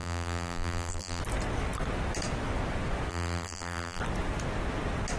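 Several faint, scattered clicks of a computer mouse and keyboard over a low hiss.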